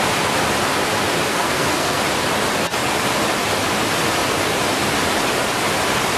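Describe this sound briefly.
Waterfall in a narrow sandstone slot canyon pouring into a shallow pool: a steady, loud rush of falling water.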